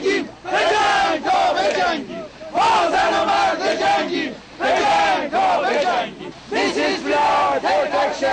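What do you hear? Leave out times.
A crowd of protesters shouting slogans in unison, with fists raised. The chant comes phrase after phrase, with short breaks between the phrases.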